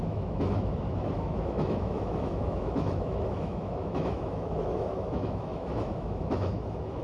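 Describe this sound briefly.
Train running at speed, heard from inside the carriage: a steady low rumble with a hum underneath, and frequent sharp clicks and knocks from the wheels on the rails.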